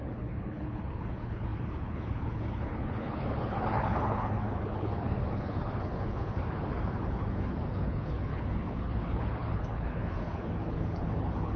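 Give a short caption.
Steady low hum of a vehicle engine running, under a wash of outdoor background noise.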